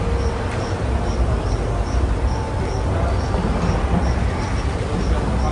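An insect chirping steadily: short, high chirps repeating evenly a little over two times a second, over a constant low rumble.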